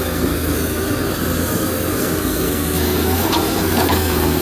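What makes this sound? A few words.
excavator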